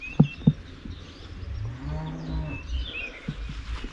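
A cow mooing once: a single drawn-out moo of about a second, midway through. Small birds chirp before and after it.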